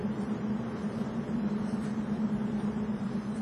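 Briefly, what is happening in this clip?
Steady low mechanical hum with an even hiss behind it, unchanging throughout.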